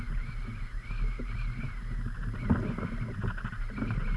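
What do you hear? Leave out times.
Strong wind of around 20 knots buffeting the microphone as a steady heavy rumble, with choppy water slapping against a kayak's hull.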